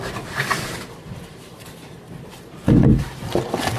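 Cardboard shipping box being handled on a table: a light click and faint rustling, then one dull thump a little under three seconds in as the box is knocked against the table.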